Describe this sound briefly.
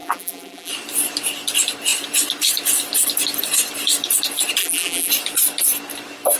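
Ink blending brush scrubbing ink onto the edge of a paper print.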